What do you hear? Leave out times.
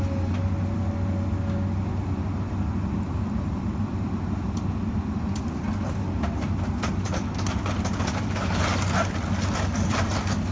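Komatsu PC200 hydraulic excavator's diesel engine running steadily, with a thin whine coming and going, while the bucket tears into a wooden house.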